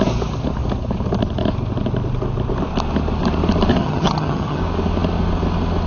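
Honda Vario 125 scooter's single-cylinder engine running steadily while riding, its note shifting about two and a half seconds in. Many short knocks and rattles come from bumps on a badly broken road.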